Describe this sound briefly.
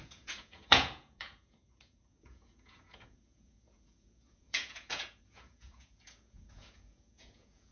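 Scattered knocks and clicks of a wooden kitchen cabinet being handled: the tilt-out tray front pressed and tapped into place and the door below opened and moved.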